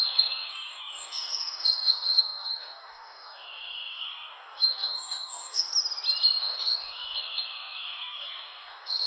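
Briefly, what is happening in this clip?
Songbirds singing.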